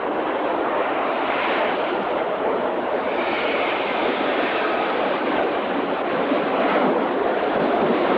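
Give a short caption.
Continuous loud din of a car-body assembly line.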